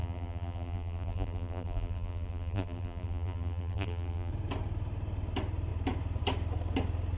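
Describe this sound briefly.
Small vehicle engine running steadily, heard from on board as it drives along a road.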